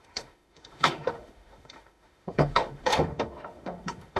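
A run of irregular clicks, knocks and rustles from things being handled in a stopped rally car's cockpit. The loudest cluster comes about two and a half to three and a half seconds in.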